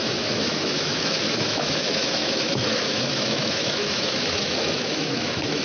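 N-gauge model trains running on a layout: a steady whirring hum with a few short sharp clicks, the loudest about two and a half seconds in.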